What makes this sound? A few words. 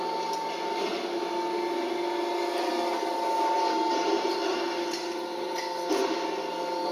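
stator dismantler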